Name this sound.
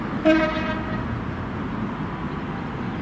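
train horn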